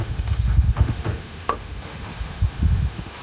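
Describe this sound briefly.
Food sizzling in a frying pan over a wood fire, with a spoon stirring and scraping in sharp clicks.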